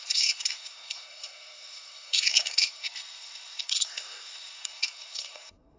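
Short hissy, squeaky bursts from a plastic squeeze bottle of wood glue being squeezed and rubbed against the props, with light handling of the clay sushi pieces as they are pressed onto the plate; the loudest bursts come just after the start and about two and a half seconds in.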